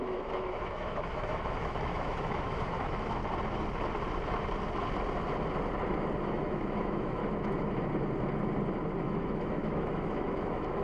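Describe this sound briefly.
Automatic car wash heard from inside the car.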